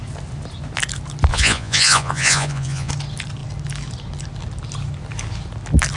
Sound effects > Animals
Dog Chewing Eating ASMR
Elderly dog (chihuahua-poodle/terrier mix) chewing some food, recorded very close up.
pet, animal, dog, eating, asmr, chewing